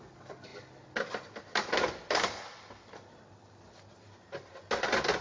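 Plastic toy roof panels clicking and knocking into place on a plastic frame: a run of sharp clicks about one to two seconds in, and another near the end.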